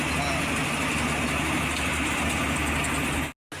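Bus engine running steadily with road noise, heard from inside the moving bus. It cuts off suddenly near the end, and a man's voice follows.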